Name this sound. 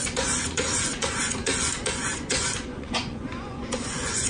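sharpening stone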